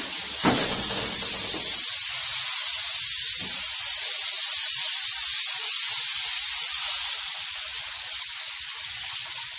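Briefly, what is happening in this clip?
Paint spray gun hissing steadily as it lays a light coat of paint on the bus's interior panels.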